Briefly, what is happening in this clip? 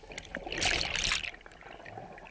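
Water sloshing and gurgling around a camera moving through the water at the surface, in irregular surges.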